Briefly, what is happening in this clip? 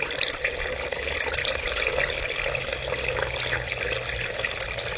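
Small mountain stream running over rocks: a steady babble and splash of shallow water.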